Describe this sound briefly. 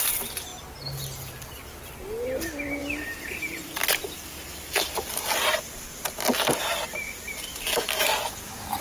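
Water trickling along a shallow garden irrigation channel, with scattered short rustles and knocks from handling peppers over a wicker basket and from footsteps through grass.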